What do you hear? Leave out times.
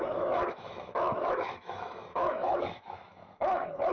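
Caucasian Shepherd Dog barking aggressively, with growling between barks.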